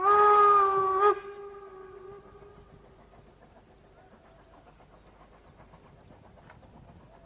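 Steam whistle of a Harz narrow-gauge 2-10-2 tank locomotive: one blast of about a second and a half that stops abruptly and leaves a faint ring-out.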